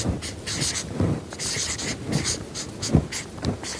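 Felt-tip marker writing on flip chart paper: a faint, irregular run of short scratchy strokes.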